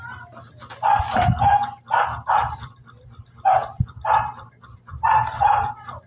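A dog barking in short runs of two or three barks, about nine barks in all, starting about a second in.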